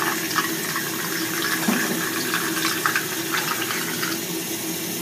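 Water running faintly from a bathroom tap into the sink, with small drips and splashes; it thins out near the end.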